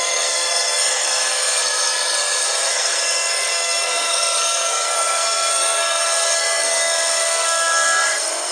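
Diamond-cut wheel lathe spinning an aluminium alloy wheel while its cutting tool skims the face to cut away curb rash: a steady whine of several tones over a rushing hiss. About eight and a half seconds in it drops quieter and a short rising tone is heard.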